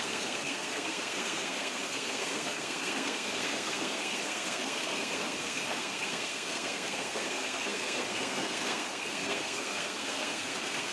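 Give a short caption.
Heavy hail with many ping-pong-ball-sized stones pelting down densely. It drums on the sheet-metal canopy roof overhead and clatters on the paving in a steady, deafening din that does not let up.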